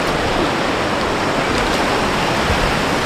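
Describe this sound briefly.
Rushing water of the River Greta running high, a steady loud noise.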